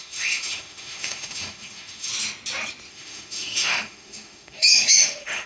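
Soft rustling of straw and feathers as a hand works under a rusty-margined guan sitting on its nest. About four and a half seconds in comes a quick run of high, sharp bird chirps.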